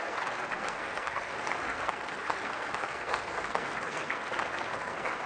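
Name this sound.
applause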